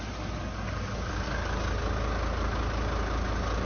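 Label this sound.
diesel engine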